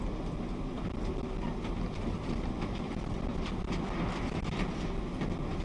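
Steady low rumble of a stopped car's running engine, heard inside the cabin through a dashcam microphone, with a few faint clicks.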